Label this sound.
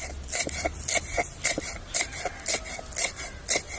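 rooster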